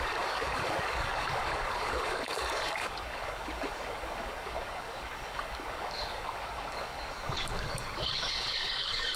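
Shallow creek water running and rippling, with a sharp knock about two seconds in. Near the end a high, steady buzz starts over the water sound.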